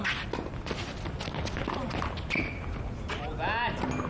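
Tennis rally on a hard court: sharp pops of racket strings hitting the ball and the ball bouncing, about once a second, with shoe squeaks and running footsteps. A short voice call comes near the end.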